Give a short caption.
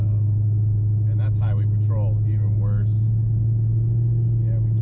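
Sixth-generation Chevrolet Camaro SS V8 heard from inside the cabin at a steady, gentle cruise: a loud, even low exhaust drone, from an exhaust with no quiet mode.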